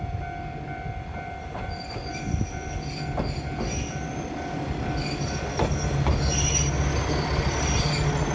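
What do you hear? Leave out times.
Kishu Railway diesel railcar approaching.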